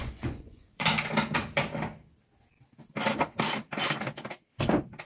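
Socket ratchet wrench clicking in two quick runs as it turns a bolt at the seat-belt mounting in the floor, then a single sharp knock near the end.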